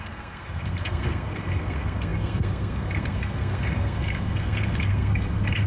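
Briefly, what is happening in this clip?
Low rumble of wind on the microphone and street traffic while cycling along a city street.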